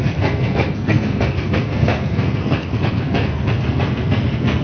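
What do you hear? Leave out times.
Many snare and bass drums beating together in a dense, continuous rhythm, the massed drumming of the Nicolinas Pinheiro procession.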